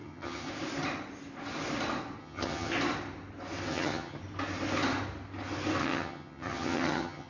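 Korean zebra roller blind being lowered by hand, pulled down in a rhythmic series of swishing strokes about once a second, each rising in pitch, over a steady low hum.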